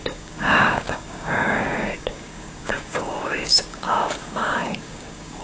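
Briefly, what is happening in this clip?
Close, quiet whispered speech in short phrases, with small clicks between them.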